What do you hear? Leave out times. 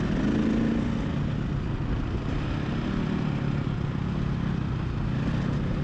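KTM 520 dirt bike's four-stroke single-cylinder engine running under way. Its pitch rises and falls several times as the throttle is worked.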